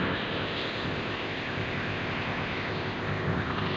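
Steady, even rumble of large diesel vehicles (buses and trucks) running and pulling through, with a low hum underneath.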